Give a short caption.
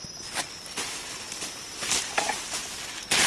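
Insects, crickets among them, chirping steadily in a high thin tone, with four short sharp rustles or crinkles over it.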